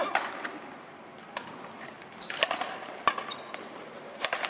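Badminton doubles rally: a string of sharp racket strikes on the shuttlecock, about one a second, with a brief shoe squeak on the court floor near the middle.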